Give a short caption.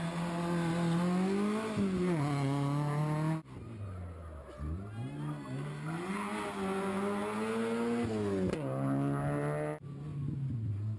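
Rally cars racing past one after another, in five short passes cut sharply together. In each pass the engine revs hard, its pitch climbing under acceleration and dropping at gear changes and braking as the car goes by.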